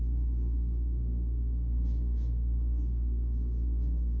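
A steady low hum, even in level throughout, with a couple of faint soft rustles a little after two seconds in.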